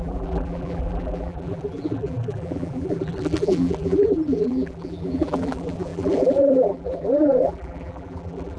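Domestic pigeons cooing: a run of soft coos, then two louder rolling coos in the second half.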